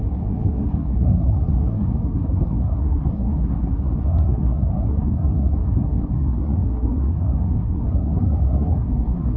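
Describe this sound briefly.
Steady low rumble of road and tyre noise with engine hum, heard inside the cabin of a car driving along a motorway.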